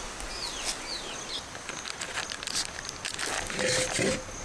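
Plastic butter wrapper crinkling as it is peeled off blocks of butter, with louder handling noise near the end. Birds chirp faintly in the background.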